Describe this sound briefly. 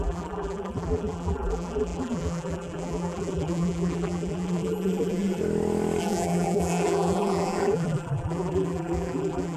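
Background road traffic: a steady engine rumble of passing vehicles.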